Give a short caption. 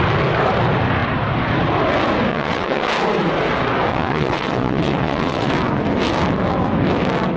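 Solid-fuel rocket motor of a Ghaznavi ballistic missile at launch.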